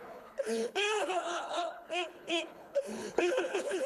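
A man acting out loud, exaggerated crying: a string of short, high-pitched, wavering wails and sobs with brief gaps between them.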